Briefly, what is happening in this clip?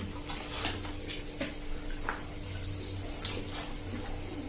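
Spoons clinking and scraping against small bowls and plates as two people eat.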